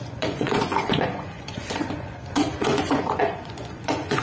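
A spoon stirring thick jackfruit aviyal in a stainless steel pot, with irregular clinks and scrapes against the pot.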